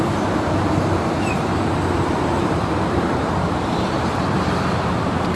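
Steady low engine hum over constant outdoor background noise, with no distinct events.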